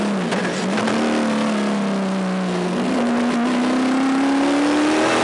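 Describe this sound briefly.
In-car sound of a 700-plus-horsepower Pontiac Trans Am race car's V8 at racing speed, its revs rising and falling again and again, with several sharp drops, over steady wind and road noise.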